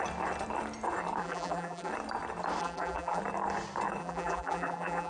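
Stone pestle grinding and knocking in a stone mortar, a quick irregular run of clicks and scrapes, as olive oil is worked in a little at a time to emulsify the garlic marinade.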